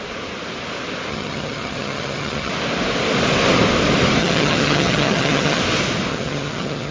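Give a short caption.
Sea surf breaking against volcanic rock shore.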